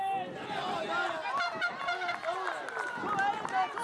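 Several spectators' voices calling out and talking over one another, none clear enough to make out.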